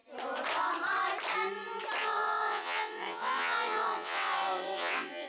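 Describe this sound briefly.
A group of voices singing together with hand clapping along throughout.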